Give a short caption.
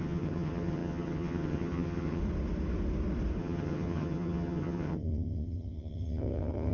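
Heng Long Challenger 2 RC tank driving: a steady drone of its electric drive motors, gearbox and tracks.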